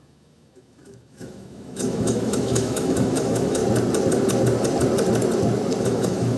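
Honda generator's alternator powered from a 12-volt supply, starting up about one and a half seconds in and then running steadily with a low hum and a fast stream of sharp clicks.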